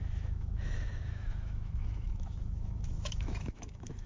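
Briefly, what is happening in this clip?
Low steady rumble with scattered knocks, taps and clatters of mooring lines and a boat hook on a sailboat's foredeck as a mooring ball is picked up.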